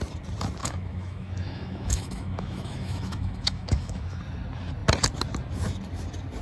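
Room tone with a steady low hum, broken by scattered light clicks and knocks, a quick cluster of them a little past the middle.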